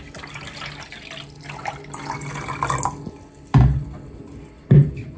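Water pouring into a large plastic water bottle, stopping about two and a half seconds in. Then two sharp knocks about a second apart, the second louder.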